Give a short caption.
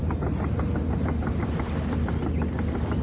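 Radio-controlled model excavator running: a steady motor hum with a rapid, irregular run of small clicks.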